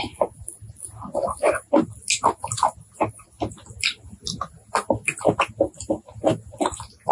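Close-miked wet chewing, slurping and lip-smacking of shellfish meat, with a rapid, irregular run of sharp mouth clicks.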